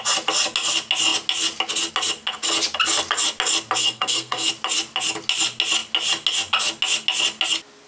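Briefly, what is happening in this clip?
A Makita trim router runs with a steady, high-pitched whine as it routs out the background of a basswood disc.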